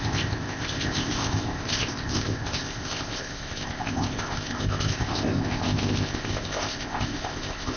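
Kitchen faucet running steadily, water splashing off a plastic model boxcar shell held under the stream and into a stainless steel sink, with small irregular ticks as fingers rub the car. The car is being rinsed of scouring-cleanser residue.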